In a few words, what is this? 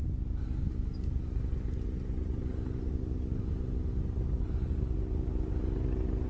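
engine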